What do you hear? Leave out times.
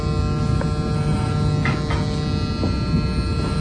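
Electric hair clippers running with a steady buzz, with a few small clicks here and there.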